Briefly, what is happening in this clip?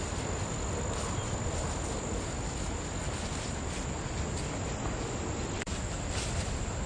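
Insects shrilling steadily on one thin, high, unbroken note over a faint outdoor background hiss.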